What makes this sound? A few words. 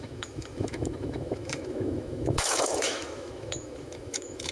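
pistol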